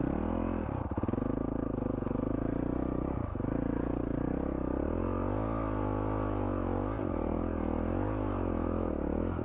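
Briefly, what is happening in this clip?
2021 Honda CRF450RL's single-cylinder four-stroke engine through a Yoshimura RS-4 full exhaust, ridden on a dirt trail with the engine note rising and falling again and again as the throttle is worked and gears are changed.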